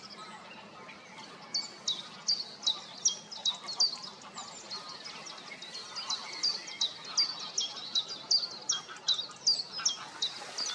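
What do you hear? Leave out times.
Bird chirping.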